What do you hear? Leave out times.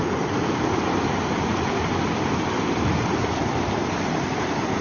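Floodwater pouring over a concrete spillway edge and churning below it: a steady rush of running water.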